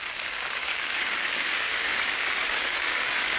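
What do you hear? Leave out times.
Audience applauding.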